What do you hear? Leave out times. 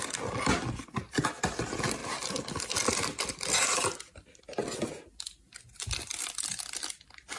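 Cardboard Select basketball-card hanger box being torn open and its wrapper crinkled.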